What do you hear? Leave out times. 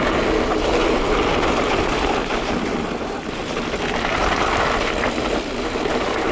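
Mountain bike being ridden along a rough dirt forest trail: tyre roar and bike rattle over the ground.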